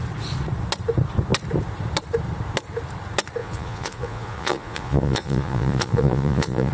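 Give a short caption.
Axe hewing the face of a split red oak board.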